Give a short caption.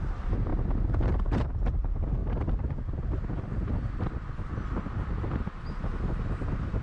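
Wind buffeting the camera microphone, a dense low rumble.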